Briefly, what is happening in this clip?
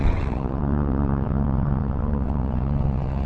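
River water slapping and splashing against a camera held at the surface.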